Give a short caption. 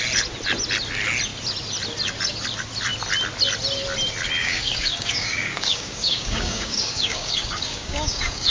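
Birds chirping and peeping continuously: a dense chorus of short, high-pitched calls.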